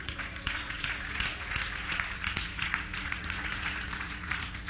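Congregation applauding: many hands clapping at once in a steady patter.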